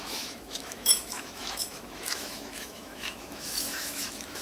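Light clinks and taps of spoons and chopsticks on bowls and dishes at a meal: a few scattered strokes, with one sharper ringing clink about half a second in.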